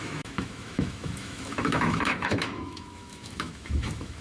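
Scattered clicks, knocks and light clinks of hand tools and parts being handled during car suspension work, with a brief cluster of knocks in the middle.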